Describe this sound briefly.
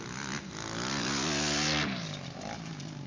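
Several motocross bikes running on a dirt track, their engines revving up and down through the gears.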